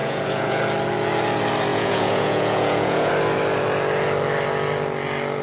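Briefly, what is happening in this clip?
Displacement-class race boat engines running at high revs, their pitch sliding up and down as the boats pass.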